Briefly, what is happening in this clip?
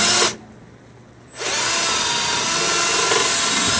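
Handheld power drill spinning a flexible-shaft brush through the wood boiler's vertical heat-exchanger tubes.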